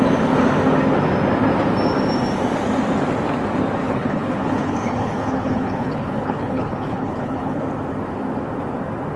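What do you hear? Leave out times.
Intermodal freight cars rolling past at track side: a steady rumble and clatter of steel wheels on the rails.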